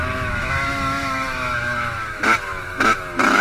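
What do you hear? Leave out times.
Yamaha YZ85 two-stroke motocross bike being ridden hard, the engine revving up and shifting, its pitch climbing and dropping again and again, heard from the rider's helmet.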